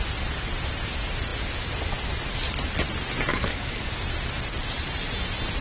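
Steady faint outdoor hiss. About halfway through comes a brief burst of scratchy rustling with one dull thump, then a quick run of short high chirps near the end.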